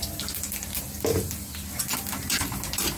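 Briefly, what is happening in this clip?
A tempering of nigella seeds and dried red chillies sizzling in hot mustard oil in a wok. A metal spatula stirs them, scraping and knocking against the pan in short, irregular strokes.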